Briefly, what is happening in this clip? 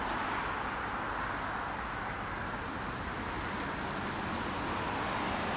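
Road traffic passing: a steady rush of car tyres and engines that swells and eases slowly.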